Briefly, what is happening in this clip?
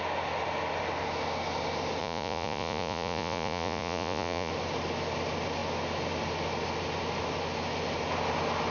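Cabin sound of a KiHa 40 diesel railcar under way: its N-DMF13HZI diesel engine and the wheel and rail noise make one steady drone.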